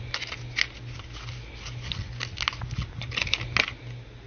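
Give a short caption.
Foil-wrapped hollow chocolate egg being handled and broken apart by hand: a string of sharp snaps and crinkles from the shell and its foil wrapper, over a steady low hum.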